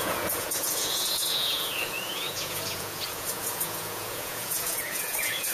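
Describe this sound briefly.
Insects buzzing close to the microphone, the hum wavering in and out. Small birds chirp now and then in the background.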